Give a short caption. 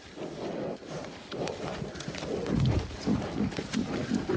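Two yaks fighting head to head: low, heavy sounds from the animals with scuffs and sharp knocks of hooves and horns.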